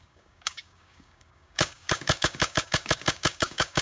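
Tacamo Bolt G36 magazine-fed paintball gun firing a fast string of shots, about seven a second, starting about two seconds in. A single click comes shortly before.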